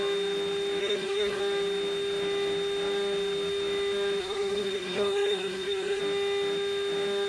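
Shapeoko 5 Pro CNC router's spindle running at speed: a steady single-pitched whine, with a fainter wavering sound beneath it as the engraving bit works over the pencil lead.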